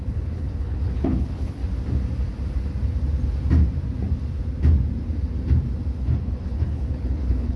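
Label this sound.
heavy machinery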